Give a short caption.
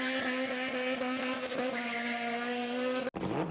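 Car engines revving, the pitch climbing in long sweeps, in several short clips joined by abrupt cuts.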